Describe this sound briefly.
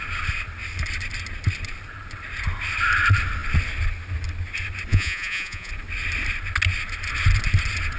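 Skiing or riding through deep powder snow: a steady hiss of snow sliding, over a low rumble.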